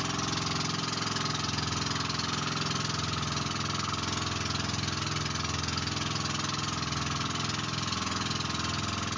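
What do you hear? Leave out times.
Outrigger boat's engine running steadily under way.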